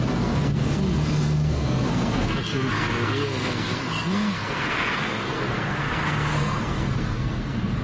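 A moving car heard from inside the cabin in city traffic: a steady engine drone with tyre and road noise. The low engine hum drops away about two and a half seconds in, leaving mostly road hiss.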